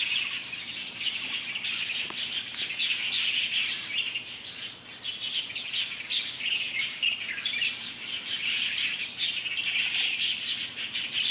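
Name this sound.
birds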